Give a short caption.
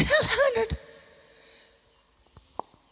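A man laughing into a handheld microphone: a few short breathy bursts.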